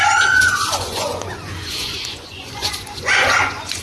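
An animal's high, drawn-out call that holds its pitch and then falls away about a second in, followed by a shorter call about three seconds in.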